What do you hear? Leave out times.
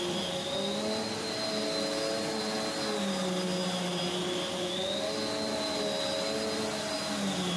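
Prolux X8 Elite backpack vacuum running with its EBK360 power nozzle being pushed back and forth over carpet.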